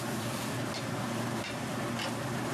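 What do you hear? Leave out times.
Grilled steaks sizzling and crackling over open gas flames and in a sauté pan, over a steady low hum.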